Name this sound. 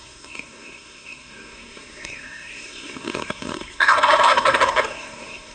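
wild turkey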